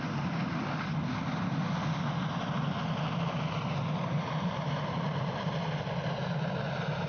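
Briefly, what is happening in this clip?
Steam locomotive hauling a passenger train past under heavy steam, its exhaust and running gear a loud, steady rush.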